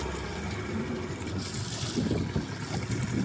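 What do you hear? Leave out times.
Small wooden fishing boat at sea, its engine running low under the sound of choppy water splashing against the hull, with a few light knocks.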